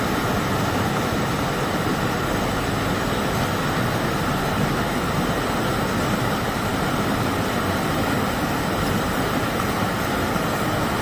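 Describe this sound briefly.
A swollen, muddy river in flood, its water rushing steadily over rocks and gravel.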